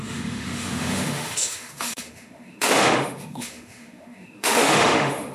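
Toy cork-cap revolver firing triple-power corks: two loud sharp bangs about two seconds apart, each followed by a short echo.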